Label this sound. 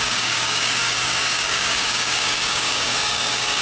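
bandsaw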